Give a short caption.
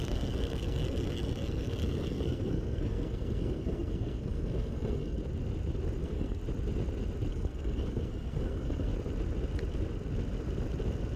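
Open three-wheeled cyclecar on the move: its engine running under steady wind buffeting on the microphone.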